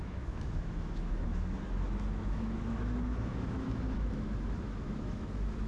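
Outdoor city noise: a steady low rumble like road traffic, with a faint hum that slowly rises in pitch through the middle.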